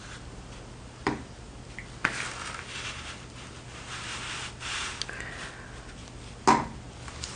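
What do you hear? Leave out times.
Soft scratchy rubbing of a watercolour brush on paper and handling sounds, with a few light knocks.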